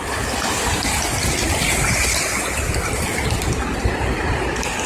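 Shallow surf washing in and out over wet sand, a steady rushing wash that swells a little about two seconds in, with wind rumbling on the microphone.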